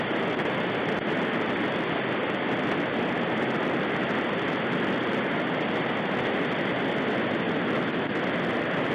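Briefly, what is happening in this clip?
Shallow river rapids rushing over rocks, a steady, unbroken noise of fast water.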